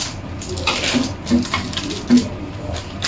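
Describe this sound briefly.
Parchment baking paper rustling and crinkling, with a string of light clicks and taps against a metal baking tray, as freshly baked brioche is handled and lifted off the paper.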